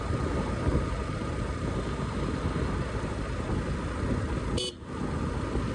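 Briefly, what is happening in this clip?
Yamaha motorcycle riding at steady cruising speed in fourth gear.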